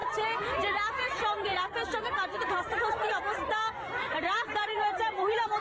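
Several people talking loudly at once, their voices overlapping.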